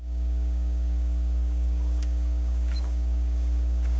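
Steady low electrical mains hum with a buzzy edge, holding unchanged, with a couple of faint ticks partway through.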